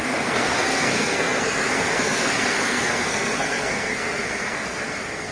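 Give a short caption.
Passenger train hauled by a PKP EP07 electric locomotive pulling into a station.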